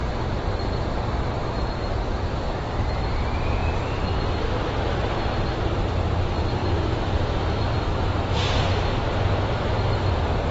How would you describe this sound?
Soundscapes > Urban
Nighttime Crickets in Florida 2
A nighttime recording of crickets from an urban backyard in north Florida in December. Traffic can be heard low in the background.
crickets, florida, night, tallahassee, winter